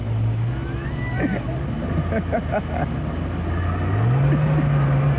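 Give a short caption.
Engine of a vehicle stuck in floodwater, running and revved in steps as it is pushed free.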